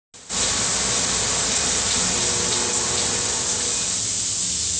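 Steak frying in a pan: a steady sizzle with scattered small pops. The sound cuts out completely at the start, and the sizzle comes in abruptly about half a second in.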